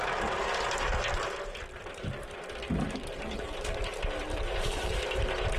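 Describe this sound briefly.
Steady rain falling hard, a dense patter of drops.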